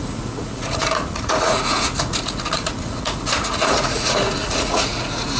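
Paper rustling and light clicks of a picture book's page being handled and turned, starting about half a second in.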